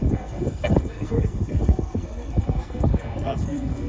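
A saddled horse stepping and shifting its hooves on packed dirt: a scatter of irregular knocks and thuds.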